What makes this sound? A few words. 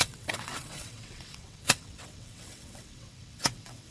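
hoe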